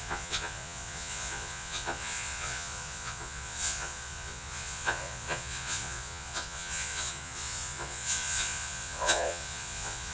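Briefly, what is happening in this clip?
Chunks of marinated pork belly sizzling as they sear in an aluminium pot, stirred with wooden cooking chopsticks that click and knock against the pot at irregular intervals. The meat is being seared until firm before water is added.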